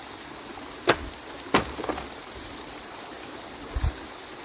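Two sharp knocks about half a second apart, then a fainter one, over a faint steady hiss, with a couple of dull low thuds near the end.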